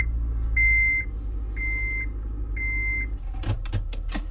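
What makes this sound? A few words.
car chime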